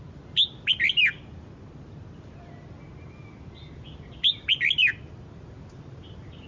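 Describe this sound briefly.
Red-whiskered bulbul giving its flock call.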